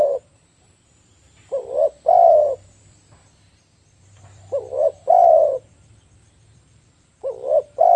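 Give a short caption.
Spotted dove cooing its lure call.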